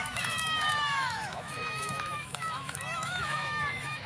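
Several high-pitched voices shouting and calling over one another, with no words picked out.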